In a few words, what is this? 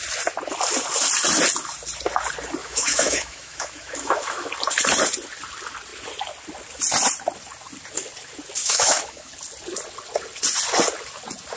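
splashing water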